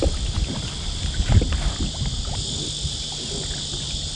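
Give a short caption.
Small waves slapping and knocking against a plastic fishing kayak's hull in irregular low thumps.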